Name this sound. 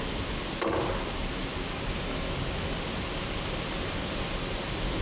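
workshop ambience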